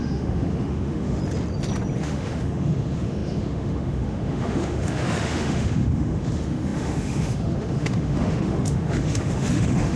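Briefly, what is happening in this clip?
Harbour sea water lapping and splashing against the quay, coming in several hissing surges, over a steady low rumble.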